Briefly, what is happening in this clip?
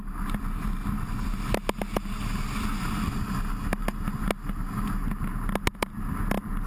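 Mountain bike being ridden in the rain, heard from a camera mounted on the bike: steady tyre and wind noise with many short clicks and knocks as the bike jolts along.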